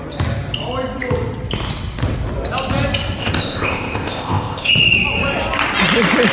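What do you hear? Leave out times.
A basketball being dribbled and bouncing on a hardwood gym floor during a game, a scatter of short thuds throughout. Indistinct voices of players and onlookers run alongside.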